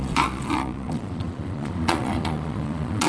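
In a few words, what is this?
circuit breaker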